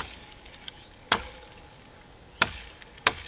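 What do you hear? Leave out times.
Hatchet chopping side branches off a felled birch pole.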